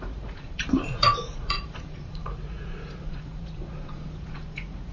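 A few light clinks of a fork against a bowl as noodles are scooped up, bunched about a second in, with a faint steady low hum behind.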